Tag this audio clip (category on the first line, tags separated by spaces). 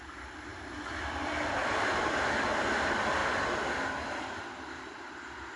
Soundscapes > Urban
field-recording Tram